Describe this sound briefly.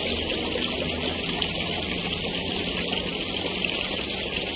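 Water trickling steadily through a small ditch, with a constant high hiss over it.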